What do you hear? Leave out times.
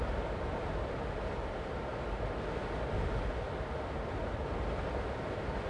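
A car driving on the road, with tyre and engine noise blending into a steady, even noise and nothing standing out.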